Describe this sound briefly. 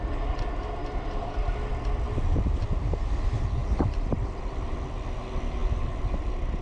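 Wind rushing over the handlebar camera's microphone as an electric bike rolls along at speed, with a steady hum from the drive motor and tyres underneath.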